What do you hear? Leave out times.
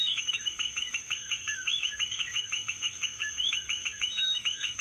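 Dense chorus of many coquí frogs calling over one another, short high notes repeating rapidly and overlapping without pause. A steady high-pitched tone runs underneath.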